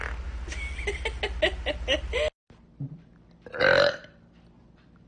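A woman's gas noises: a rapid run of short pitched sounds over a low hum until a sudden cut, then a single loud belch about three and a half seconds in.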